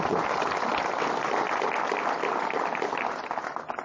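Audience applauding: many hands clapping together, fading away near the end.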